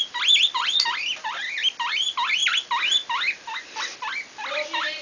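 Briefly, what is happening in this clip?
Guinea pig chattering.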